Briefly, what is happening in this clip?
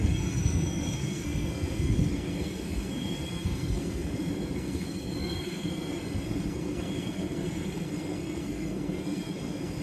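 A Sydney Trains Waratah double-deck electric train passes.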